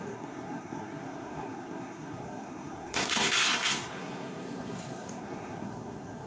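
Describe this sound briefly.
Butane torch hissing steadily as its flame plays on a drinking glass.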